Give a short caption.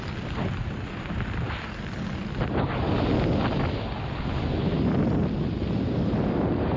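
Wind buffeting the camera microphone during a parachute canopy descent.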